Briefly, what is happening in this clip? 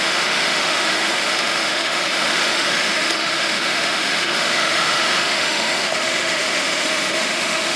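A 1995 Briggs & Stratton 12.5 hp engine on a rear-engine riding mower runs steadily and is really loud. The owner believes the muffler's baffles are gone.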